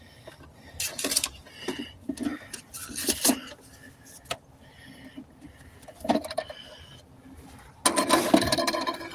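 Hand-handling noises from the new plastic fuel pump module and parts: scattered light clicks and knocks, then a louder rustling clatter lasting about a second and a half, two-thirds of the way through.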